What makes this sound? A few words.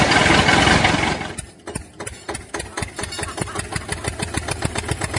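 engine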